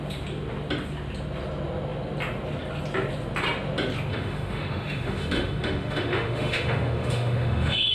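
People eating by hand from stainless-steel plates and bowls: irregular soft clicks and taps of fingers and dishes over a steady low hum. Near the end a brief, louder high-pitched ring.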